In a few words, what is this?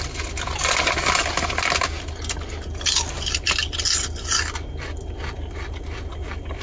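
chewing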